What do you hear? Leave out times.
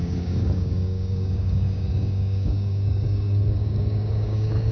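Motorcycle engine pulling steadily while riding.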